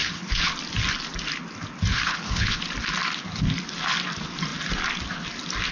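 A gloved hand tossing and squeezing a wet salad of marinated zander strips and sliced vegetables in a glass bowl, working it until the salt and sugar dissolve. It makes an irregular run of soft, wet squelches, with one sharper knock about three and a half seconds in.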